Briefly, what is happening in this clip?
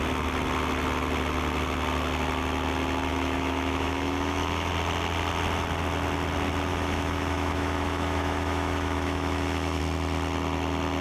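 Paramotor engine and propeller running steadily in flight.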